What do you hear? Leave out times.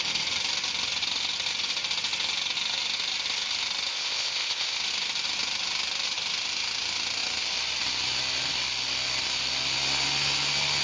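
The two small two-stroke engines of a Cri-Cri MC15 twin-engine mini aircraft run together on the ground, propellers turning.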